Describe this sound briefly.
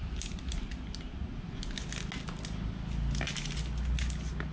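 Plastic shrink-wrap crinkling and crackling, with light clicks, as two wrapped spools of nylon monofilament fishing line are lifted from a box and turned over in the hands. A low steady hum lies underneath.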